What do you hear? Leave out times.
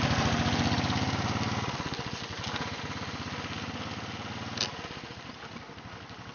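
Royal Enfield Thunderbird 350X's 346 cc single-cylinder engine ticking over quietly.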